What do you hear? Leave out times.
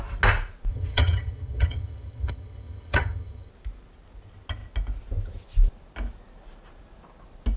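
A string of sharp knocks and clinks of a ceramic plate and food being set down on a wooden cutting board.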